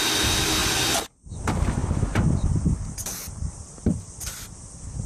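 A power tool or compressed air running with a steady hiss for about a second and a half, then cutting off suddenly, followed by a few light clicks and taps.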